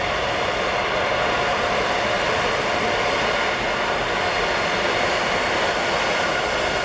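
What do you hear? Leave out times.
Twin GE CF34 turbofan engines of an Embraer E190 airliner at taxi power.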